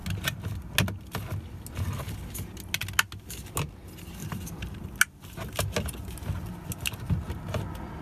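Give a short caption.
Hard plastic clicking and rattling as a replacement power master window switch is pressed and snapped into its plastic door-panel bezel. Many short, sharp clicks come at irregular moments over a low steady hum.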